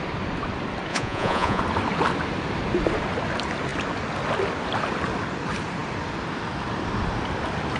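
Sea water lapping and sloshing close by, with wind on the microphone and a few sharp ticks.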